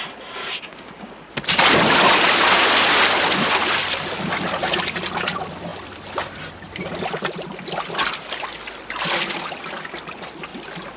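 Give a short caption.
Sea water splashing.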